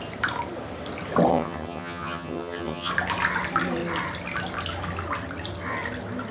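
Floodwater sloshing and splashing inside a flooded house as a man wades through it, the loudest splash just under one and a half seconds in, followed by steady dripping and trickling water.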